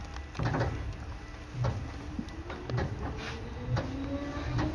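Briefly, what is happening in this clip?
Seibu 2000 series electric train starting off from a stop.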